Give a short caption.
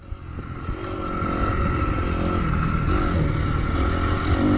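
Motocross dirt bike engine revving up and down through the gears as it is ridden around a dirt track, heard from a camera on the bike.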